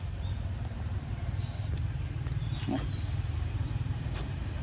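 Steady low rumble with a faint, steady high-pitched drone. About three seconds in comes one short animal call, the loudest sound here.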